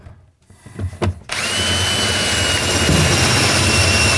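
Cordless drill boring an auger bit through a wooden stud. After a short pause with a couple of light knocks, the drill starts about one and a half seconds in and runs steadily with a high whine. The bit is cutting hard, which the user puts down to a dull bit that needs sharpening.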